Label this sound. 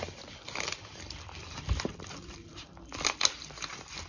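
plastic mailer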